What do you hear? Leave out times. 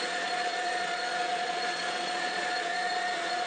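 Shark Rocket HV382 corded stick vacuum running steadily while being pushed over carpet: a constant high motor whine over the rush of air.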